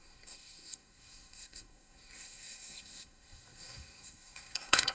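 Pencil scratching across sketchbook paper in a few short strokes, drawing wave lines, followed by a single sharp click near the end.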